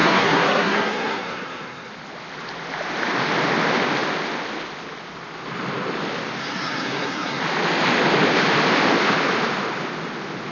Ocean-waves-binaural-02
Ocean waves
OKM II binaural capsules
ZoomH5
Senheiser MKE600